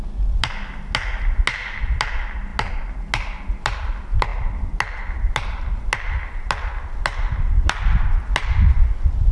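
A wooden stake being hammered into the ground with the back of a hatchet: about fifteen sharp, even wooden knocks, nearly two a second, that stop about a second before the end.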